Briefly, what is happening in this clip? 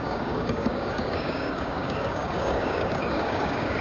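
Large-scale model freight train's boxcars rolling along the track, a steady clatter of wheels with many small clicks that grows louder through the clip.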